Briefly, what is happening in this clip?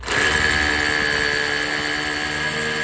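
Parkside cordless hammer drill boring into brick with a masonry bit, its motor running with a steady whine under load.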